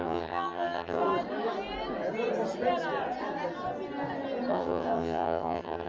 but how to get rid of a drunken crowd?
Region Hovedstaden, Danmark